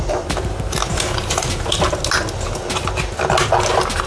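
Small plastic clicks and rattles of an RC truck's battery connector being unplugged and the battery being worked out of the plastic chassis by hand, with a few sharper clicks, the sharpest near the end.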